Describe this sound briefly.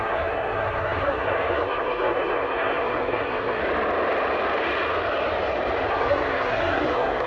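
Airbus A320 jet airliner landing.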